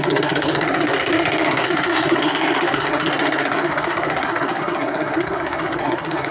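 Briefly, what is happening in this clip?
Homemade steam motorcycle's steam engine chuffing rapidly and evenly as it rides away, fading steadily.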